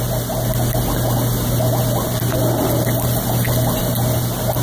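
Land hermit crab making faint little clicky chirps, repeating unevenly, with a couple of sharper clicks about one and two and a half seconds in.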